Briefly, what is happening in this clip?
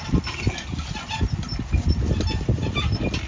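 Team of two Belgian draft horses walking on grass pulling a wooden wagon.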